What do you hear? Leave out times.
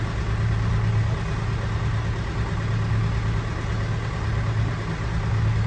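Sailboat's fuel engine running steadily as it drives the boat under way, charging the hybrid system's batteries; a low, even hum.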